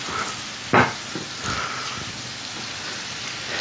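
Shrimp sizzling steadily in hot oil in a nonstick skillet, with a single sharp tap about a second in.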